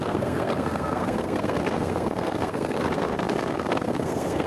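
Motorboat engine running steadily at speed, with wind buffeting the microphone.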